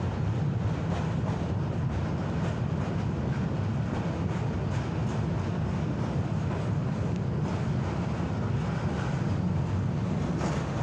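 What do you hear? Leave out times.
Thal Express passenger train running steadily, heard from inside a carriage: a continuous deep rumble of wheels on the rails, with a faint click from the track now and then.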